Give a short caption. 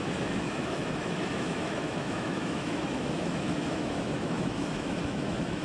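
Freight train of covered grain hopper wagons rolling past close by: a loud, steady rumble and rattle of steel wheels on the rails.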